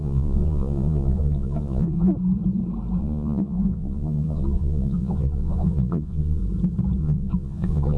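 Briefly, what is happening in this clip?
Muffled underwater sound of swimming-pool water heard through a submerged camera: a continuous low rumble with gurgling, almost all of it deep in pitch.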